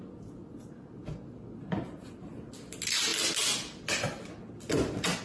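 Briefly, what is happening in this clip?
Cardboard box being worked open by hand.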